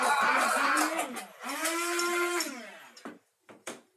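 Men's voices in a loud, wordless drawn-out cheer, ending in one long held low note. Two short knocks follow near the end.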